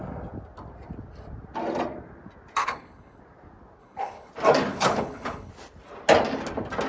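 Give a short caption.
Loose steel front fender of a Toyota FJ60 being wrestled free by hand: irregular scrapes, rattles and clunks of sheet metal shifting against the body.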